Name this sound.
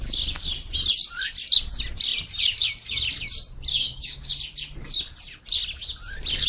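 bird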